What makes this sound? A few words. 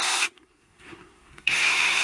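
cordless drill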